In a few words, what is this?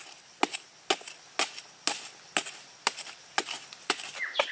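digging tool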